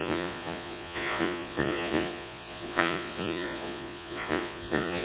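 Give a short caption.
Metal spoon stirring okra in a hot kadai, with repeated irregular scrapes and clinks against the pan over a low sizzle of frying.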